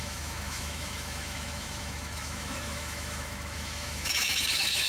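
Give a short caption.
Wood lathe running with a steady motor hum while a turning tool is pressed into the spinning log, scraping and shaving the wood.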